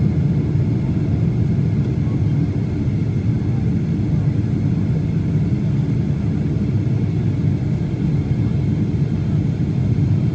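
Steady jet airliner cabin noise at a window seat by the wing-mounted engine: an even, low roar of engine and airflow, with a faint steady whine above it, as the plane flies low on its approach.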